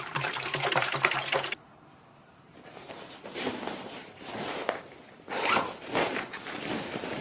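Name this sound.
pouring liquid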